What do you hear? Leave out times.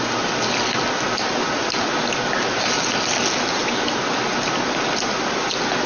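A toddler biting and chewing kernels off a corn cob.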